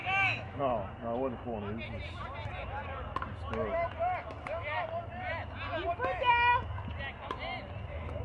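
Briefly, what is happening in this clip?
Distant voices calling and shouting across a soccer field during play, with a few louder shouts standing out.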